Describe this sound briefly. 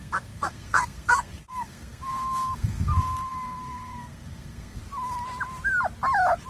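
Three-week-old black Labrador Retriever puppies whimpering and squeaking: many short, high-pitched cries in quick succession.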